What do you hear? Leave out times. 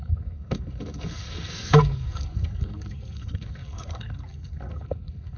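Wet handling noise of live eels slithering in a wicker basket, with scattered small clicks and rustles.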